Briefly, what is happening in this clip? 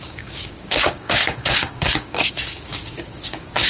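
A deck of tarot cards being shuffled by hand: a faint, irregular run of short papery slaps and swishes as cards are pulled through the deck.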